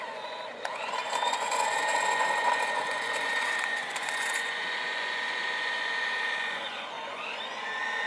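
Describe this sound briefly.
Radio-controlled Volvo scale excavator's electric hydraulic pump whining as the boom, arm and bucket work.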